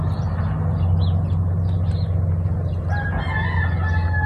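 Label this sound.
rooster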